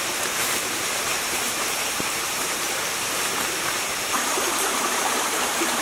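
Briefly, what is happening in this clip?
Steady rush of flowing stream water.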